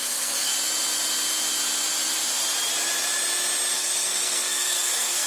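Makita portable belt sander running steadily in a stand: an even motor whine over the hiss of the moving belt.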